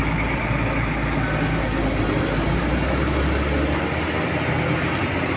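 Diesel locomotive engine running steadily out of sight: a low rumble that swells a little in the middle, under a steady hiss.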